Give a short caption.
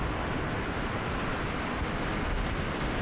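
Wind buffeting the camera microphone high up in the open, a steady, uneven low rumble.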